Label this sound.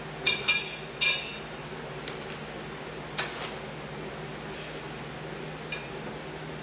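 impact wrench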